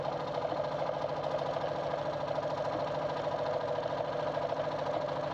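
Brother Pacesetter ZU2-B605 electric sewing machine running steadily at speed, stitching one of its built-in decorative patterns.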